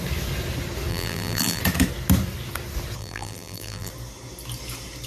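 A wire smoker rack clinking against the metal rails of a Char-Broil electric smoker as it is slid into the bottom slot: four sharp metallic clicks a couple of seconds in, the last the loudest, then a couple of faint ticks near the end.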